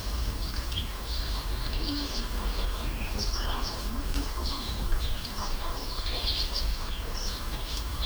Soundscapes > Indoors
250725 09h50 Gare Albi Madeleine - OKM1
Subject : A train stopping by the Albi Madeleine train station. Date YMD : 2025 July 25 09h50 Location : Albi 81000 Tarn Occitanie France. Soundman OKM-1 in ear binaural microphones. Weather : Light grey sky (with small pockets of light). A few breezes About 16°c Processing : Trimmed and normalised in Audacity.
Albi, Soundman, passing-by, France, Morning, FR-AV2, City, in-ear-microphones, Tarn, OKM1, train-station, in-ear, Friday, SNCF, 2025, train, field-recording, Tascam, OKM-I, grey-sky, Occitanie, 81000, Binaural, July